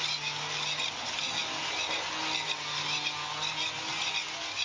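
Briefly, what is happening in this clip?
A steel blade being ground back and forth on a sandstone sharpening stone: a steady gritty scraping made of quick, repeated strokes.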